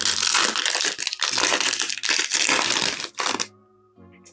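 Trading cards and their plastic pack wrapper being handled, crinkling in a run of rustling bursts that stop about three and a half seconds in.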